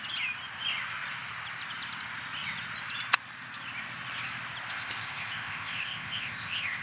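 Birds chirping over a steady low background hum, with one sharp crack about halfway through, a golf club striking the ball.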